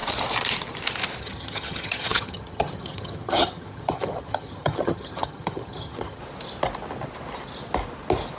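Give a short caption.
A folded strip of paint-loaded paper scraped, dabbed and rubbed over an acrylic-painted canvas pad.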